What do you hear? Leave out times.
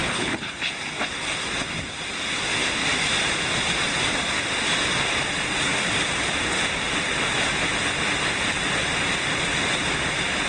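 Loud, steady rush of whitewater pouring over a waterfall and down a rocky creek, heard up close.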